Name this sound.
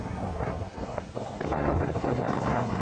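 wind and surf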